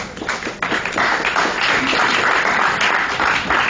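Audience applauding: a patter of many hands clapping that swells about a second in and thins out near the end.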